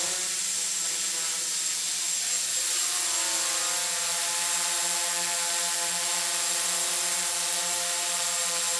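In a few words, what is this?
drone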